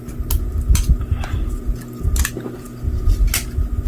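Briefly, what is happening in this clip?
Protective plastic film being peeled off a new laptop's edge.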